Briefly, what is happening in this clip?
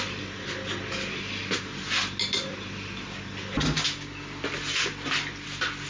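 Plates and cutlery clattering as the baked fish is dished up.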